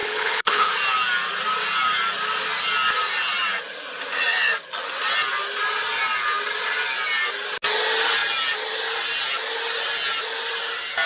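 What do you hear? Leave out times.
Handheld electric angle grinder cutting and grinding leaf spring steel with cut-off and grinding discs: a steady high motor whine over a gritty grinding rasp. The sound breaks off and resumes abruptly several times.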